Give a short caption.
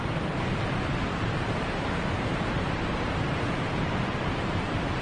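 River water rushing over rocks in shallow rapids, a steady loud rush.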